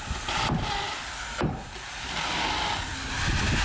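Corded electric drill driving screws into a wooden hull plank, the motor running with shifts in speed, with two sharp clicks in the first couple of seconds.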